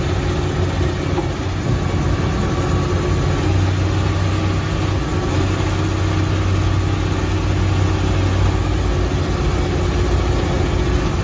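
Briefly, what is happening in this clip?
Komatsu PC350 crawler excavator's diesel engine running steadily with a low hum while the machine creeps up onto a lowboy trailer, with a few faint knocks.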